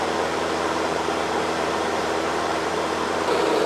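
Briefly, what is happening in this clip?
Inside the cabin of a light high-wing propeller plane in cruise: the engine and propeller drone steadily under a hiss of wind.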